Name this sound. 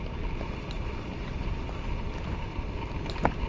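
footsteps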